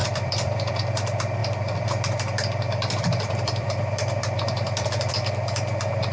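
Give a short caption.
Typing on a computer keyboard: irregular runs of quick key clicks, over a steady low hum.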